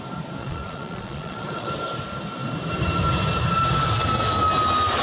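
Boeing 737 MAX 8's CFM LEAP-1B turbofan engines at takeoff thrust as the airliner rolls down the runway, growing louder about two and a half seconds in. A steady engine whine runs through the noise and drops slightly in pitch as the jet passes.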